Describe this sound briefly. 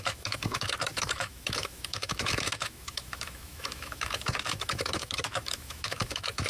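Rapid, continuous keyboard typing.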